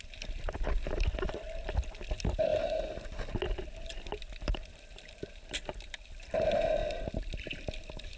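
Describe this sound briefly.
Muffled underwater sound picked up by an action camera in a waterproof housing held at and just below the surface: water gurgling and sloshing around it, with many irregular clicks and knocks against the housing.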